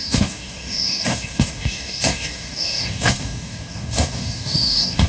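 Hand hoes striking wet clay soil in dull knocks, roughly one a second and irregular, as several people dig by hand. A short high chirp repeats every second or two behind them.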